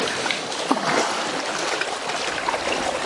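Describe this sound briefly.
Small wind-driven waves lapping and washing over a rocky lakeshore, a steady water noise with wind behind it.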